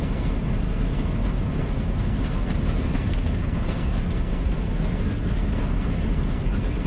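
Peterbilt 389 semi truck cruising at highway speed, heard from inside the cab: a steady low rumble of engine and road noise.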